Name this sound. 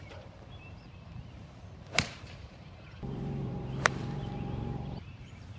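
golf club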